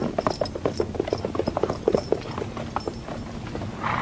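Horses galloping: quick, uneven hoofbeats, several a second, with a brief rush of hissing noise near the end.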